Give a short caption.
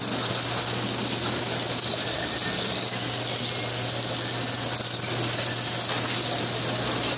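Steady hiss of water running from a garden hose onto a wet tiled floor, with a steady low hum beneath it.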